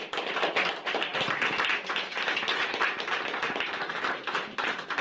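Audience applauding: many hands clapping together, steady and loud throughout.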